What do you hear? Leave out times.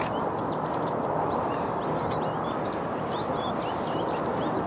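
Many small songbirds chirping and twittering continuously over a steady background rush of noise.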